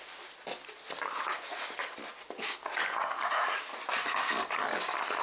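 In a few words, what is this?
dogs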